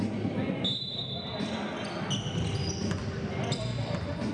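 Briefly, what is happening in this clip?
A pickup-style basketball game on a gym court: sneakers squeaking in many short, high chirps on the floor, the ball bouncing, and players' indistinct voices calling out.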